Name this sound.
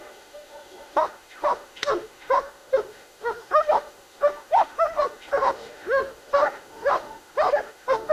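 dog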